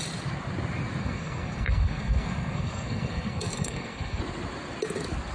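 A few small glass clinks and taps: whole strawberries are dropped one at a time into a glass teapot onto dry black tea leaves. There is a brief rustle near the start, a ringing clink about one and a half seconds in, and two more sharp clicks later.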